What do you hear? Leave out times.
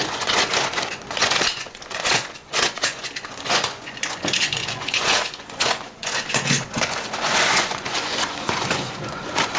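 Plastic postal bag and a padded paper mailer crinkling and rustling as they are pulled apart and torn open by hand, with irregular crackles and snaps.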